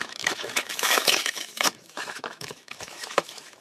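Cardboard backing being torn and a plastic blister pack crinkled and crunched by hand, in irregular crackles that are busier in the first half.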